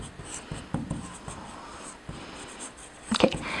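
Marker pen writing on a whiteboard: faint short strokes as characters are written. A brief louder sound comes a little past three seconds in, as the writing stops.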